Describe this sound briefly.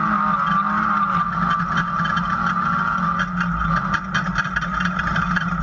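Off-road race car's engine running hard, heard from inside the cockpit.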